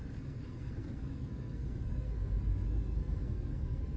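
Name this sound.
car interior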